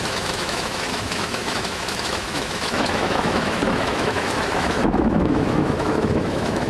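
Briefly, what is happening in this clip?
Steady rain falling in a thunderstorm.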